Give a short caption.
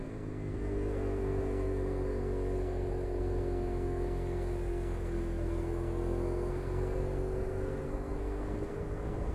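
Suzuki Gladius 400 V-twin engine heard from the saddle while riding, with wind noise on the microphone.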